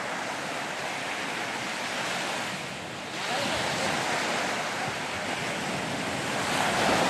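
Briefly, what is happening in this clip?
Small ocean waves breaking and washing up the shore.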